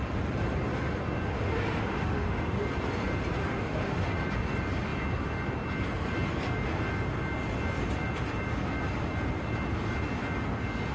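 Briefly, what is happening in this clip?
Loaded freight train of rock-filled gondolas rolling past at close range: a steady rumble and clatter of steel wheels on rail.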